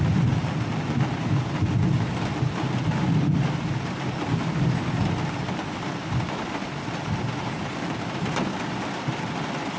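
Thunder rumbling low and unevenly, loudest in the first few seconds and slowly dying away, over steady rain. One sharp click near the end.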